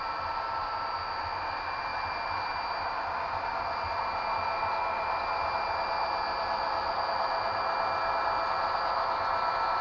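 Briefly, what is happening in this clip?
HO scale model freight train running past.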